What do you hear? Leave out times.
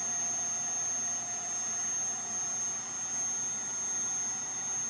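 2013 Twin Bird DD Cyclone canister vacuum running through its hose, with a steady high motor whine.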